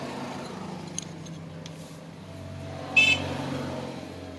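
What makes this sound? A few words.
vehicle engine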